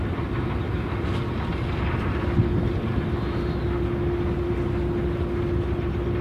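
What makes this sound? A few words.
ambient noise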